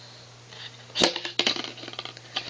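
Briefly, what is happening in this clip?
An infant's voice.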